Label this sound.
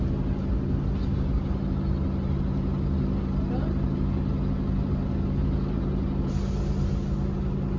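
bus engine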